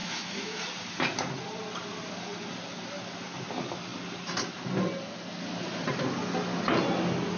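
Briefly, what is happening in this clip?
Mushrooms sizzling in a hot cast-iron skillet over a gas burner, tossed and stirred, with several sharp knocks and clatters of the pan and utensils.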